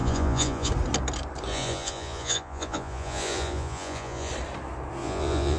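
Socket ratchet clicking in short runs of ticks as the last spark plug is unscrewed, tapering to a few scattered clicks around two and a half seconds in.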